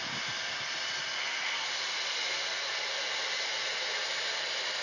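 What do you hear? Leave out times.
Prairie Dog Central's vintage 4-4-0 steam locomotive working slowly along the track, with a steady hiss of steam from around its cylinders.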